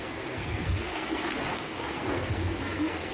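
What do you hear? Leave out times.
Water in a swimming pool splashing and lapping as a small child paddles and kicks in inflatable armbands.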